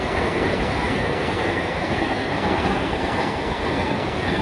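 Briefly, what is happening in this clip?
Container freight train rolling past, its wagon wheels rumbling and clattering on the rails.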